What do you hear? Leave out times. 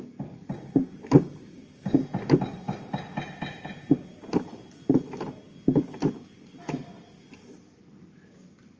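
Hand-operated bench cold pressure welding machine clacking as its dies clamp and press 1.0 mm wire ends together.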